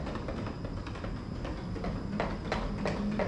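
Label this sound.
metro train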